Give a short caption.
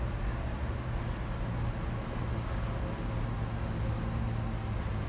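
Montreal STM rubber-tyred metro train running through a tunnel, heard from inside the car as it approaches a station. It makes a steady, continuous rumble with a faint high whine above it.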